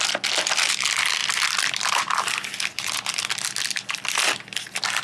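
Small clear plastic parts bag crinkling and crackling as it is handled in the hands, a dense run of crackles.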